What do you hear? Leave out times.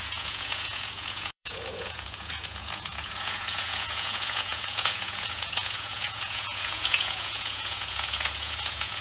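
Cornflour-battered chicken strips shallow-frying in hot oil in a nonstick pan: a steady, dense sizzle with fine crackling as pieces are added.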